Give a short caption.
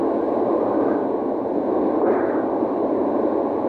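Steady rush of wind over the open sea, heard from high up on a cruise ship.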